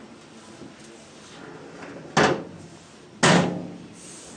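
Hinged front cover of a distribution board being shut: two sharp knocks about a second apart, the second louder, as the cover closes against the board and its door catch.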